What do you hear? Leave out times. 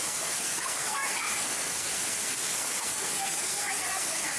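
A waterfall's steady rush of falling water.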